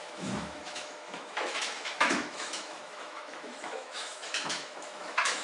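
A dog being handled and turned around on a leash: scattered shuffling and rustling with a few short, light knocks and clatters at irregular moments.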